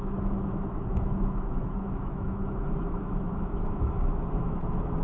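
Steady road and engine noise of a car cruising at highway speed, heard inside the cabin, with a low steady hum under the tyre roar.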